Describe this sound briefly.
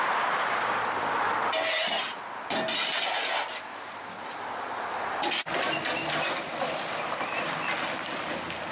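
Soil and gravel being shovelled and scraped out of a tipped steel dump-trailer bed: scattered scrapes and clinks of the shovel.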